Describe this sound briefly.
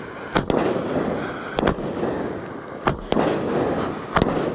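A 500-gram firework cake firing.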